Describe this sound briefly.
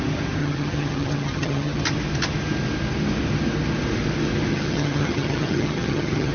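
Cockpit noise inside a C-17 Globemaster III on the runway: a steady low rumble from its four Pratt & Whitney F117 turbofan engines and the airframe.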